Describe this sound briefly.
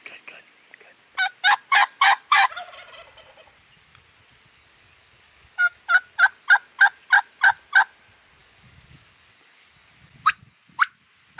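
Wild turkey calling in three bursts.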